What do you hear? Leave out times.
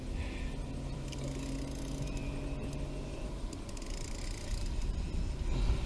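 Wind rumbling on the microphone over open water.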